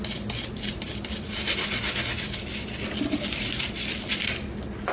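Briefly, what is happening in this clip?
A stiff scrub brush scrubbing plastic combs and hair brushes in soapy water.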